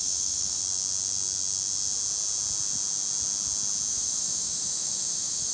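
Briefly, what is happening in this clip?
Cicadas singing: a noisy, steady, high-pitched buzz that never lets up.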